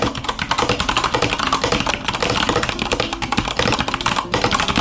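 Fast typing on an Iqunix L80 mechanical keyboard fitted with Cherry MX Brown tactile switches: a dense, continuous run of keystroke clacks, with a brief pause about four seconds in.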